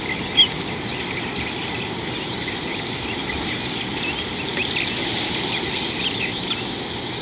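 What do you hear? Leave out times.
Chorus of small birds chirping and twittering, many short high calls overlapping over a steady outdoor background hiss.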